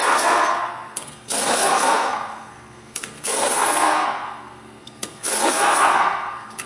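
Pneumatic impact wrench loosening a car's wheel lug nuts, one nut after another: four bursts about two seconds apart, each starting abruptly and fading away as the nut spins free.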